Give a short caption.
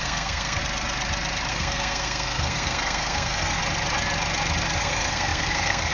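Suzuki K6A three-cylinder turbo engine idling steadily.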